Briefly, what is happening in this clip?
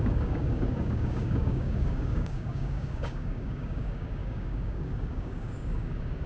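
Steady low rumble of city traffic with no words.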